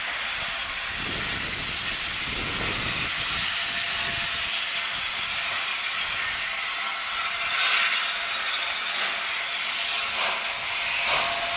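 Steam locomotive, the A1 Pacific 60163 Tornado, hissing steam as it moves its train of coaches through the station. A few short, sharp knocks come near the end.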